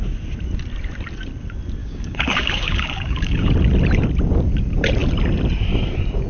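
Wind rumbling on the microphone, with water splashing and sloshing as a redfish held on a lip grip thrashes in the water beside a kayak, two sharper splashes standing out.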